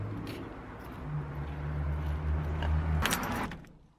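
Car engine running with a steady low hum that rises and grows louder about a second in. A short rattling rustle follows a little after three seconds, and the sound cuts off just before the end.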